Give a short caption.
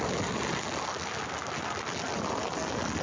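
Water spraying from a shower head directly onto a plastic waterproof pouch, picked up by the phone sealed inside it: a loud, steady rush of water on plastic.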